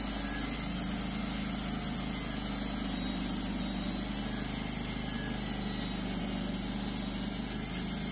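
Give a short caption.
Wood-Mizer LT15 portable band sawmill's gasoline engine running steadily.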